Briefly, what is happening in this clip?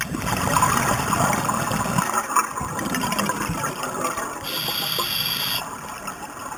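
Scuba diver breathing through a regulator, heard underwater.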